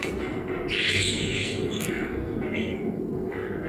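A steel spoon stirring and scooping thick rice kanji in a steel plate: a light clink of metal on the plate just after the start, then soft, faint wet squelching of the gruel.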